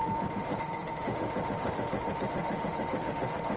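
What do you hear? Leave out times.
Domestic sewing machine stitching steadily in ruler-work quilting, with the fabric guided by hand against a template under the ruler foot. Its motor whines on one steady note over a rapid, even ticking of the needle.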